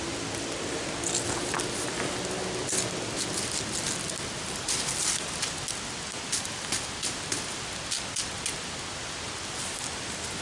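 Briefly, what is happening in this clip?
Wood campfire crackling: sharp, irregular pops and snaps over a faint steady hiss.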